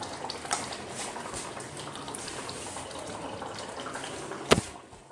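Water running steadily from a kitchen tap. About four and a half seconds in there is a sharp knock, and the running water stops.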